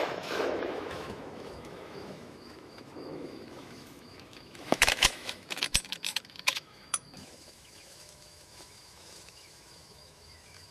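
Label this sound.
rifle shot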